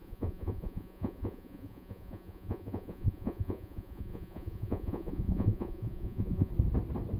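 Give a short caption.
Nankai Main Line electric commuter train pulling away from the platform.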